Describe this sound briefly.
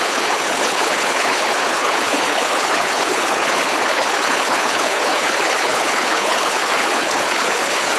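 Mountain river rushing: a steady, even rush of flowing water with no breaks or changes.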